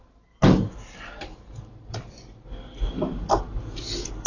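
Plastic laptop top case knocking and clattering as it is handled during disassembly: one loud knock about half a second in, then softer handling knocks and rustling, with a few sharp clicks near the end.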